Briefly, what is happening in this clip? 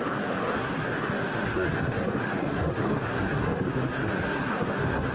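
Steady roar of a large waterfall in heavy flow, water pouring over rock and crashing into whitewater below.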